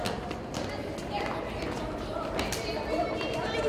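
A group of young girls running and hopping on a rubber floor mat, with scattered footfalls and children's chattering voices that grow busier near the end.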